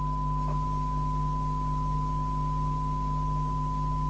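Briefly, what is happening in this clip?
A single steady test tone from the Harrier CBX CB radio's receiver as it picks up a modulated signal from a signal generator, over a constant low hum.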